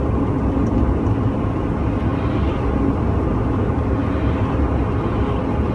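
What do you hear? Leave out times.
Steady road and engine rumble heard inside a moving car's cabin, with faint swells now and then as oncoming cars pass.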